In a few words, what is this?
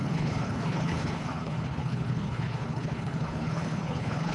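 scooter engine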